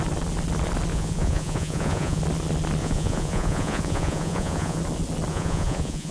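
Multirotor drone's motors and propellers humming steadily, picked up by the camera's microphone on board, with wind buffeting the microphone that eases off about five and a half seconds in.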